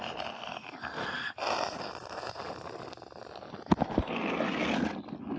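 Handling noise: the phone's microphone rubbing and jostling against cloth as it is moved, a dense rustle with one sharp knock about three and a half seconds in, cutting off suddenly just before the end.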